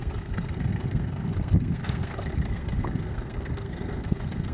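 Small outboard motor idling, a steady low running sound under an uneven rumble, with a sharp click about two seconds in.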